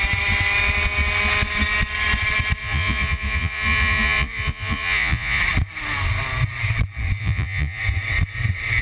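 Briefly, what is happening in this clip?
Two-stroke racing kart engine heard on board under hard acceleration: its revs climb several times along the straights and drop back as the kart slows for corners.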